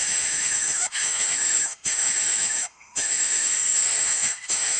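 Coucal nestlings begging with mouths agape: a harsh, continuous hissing buzz, broken by a handful of short pauses.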